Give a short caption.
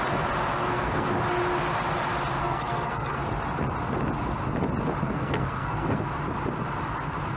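Steady road and wind noise from a car cruising on a motorway, heard from inside the car.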